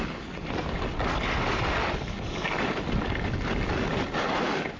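Wind rushing over a GoPro's microphone while skiing downhill, with the skis hissing and scraping over packed snow in turns that swell and fade every second or two. The sound drops briefly near the end.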